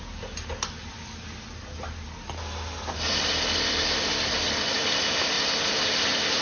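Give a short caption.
A few light clicks and knocks of kitchen utensils.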